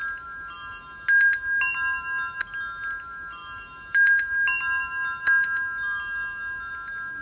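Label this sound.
wind chimes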